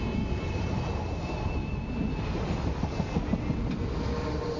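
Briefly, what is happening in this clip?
SNCF Z 20500 double-deck electric commuter train running past along the platform.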